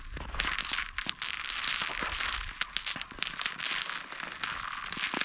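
Ice skate blades scraping and hissing across thin, clear lake ice, the hiss swelling and fading with each stride, with many sharp crackles and clicks running through it.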